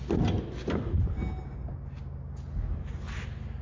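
Driver's door of a 2008 GMC Sierra 3500HD pickup being opened: a sharp latch clunk about a third of a second in, then a couple of lighter knocks about a second in.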